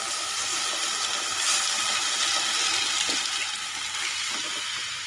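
Besan-and-buttermilk kadhi batter pouring in a steady stream into a pan of hot oil, fried onions and chillies, with a continuous watery rush and splash that eases a little near the end.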